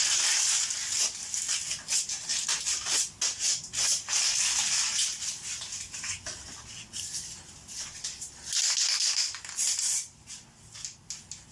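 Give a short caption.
Spray-paint cans and a paper stencil being handled: scattered clicks and knocks.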